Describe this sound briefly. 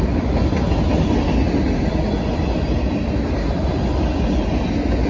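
Freight cars rolling past at close range: a steady heavy rumble of steel wheels on the rails, with clickety-clack over the rail joints and faint wheel squeal.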